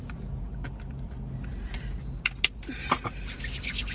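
Hands rubbing together with hand sanitizer, with a couple of sharp clicks about two and a half seconds in, over the low steady rumble inside a car's cabin.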